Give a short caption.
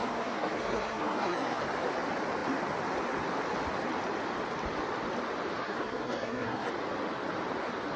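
A shallow mountain river running over stones, a steady rushing and babbling of water.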